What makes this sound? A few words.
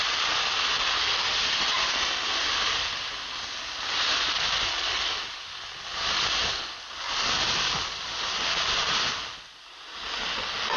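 frying meat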